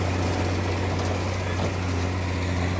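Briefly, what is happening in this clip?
Heavy diesel engine of earthmoving machinery running steadily under load, a strong low hum with mechanical noise over it.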